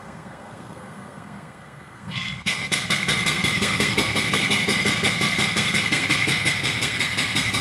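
Excavator-mounted hydraulic breaker starting about two seconds in and hammering the concrete bridge deck: rapid, even blows with a metallic ring, loud over the excavator's diesel engine running.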